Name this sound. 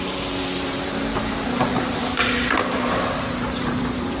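skateboard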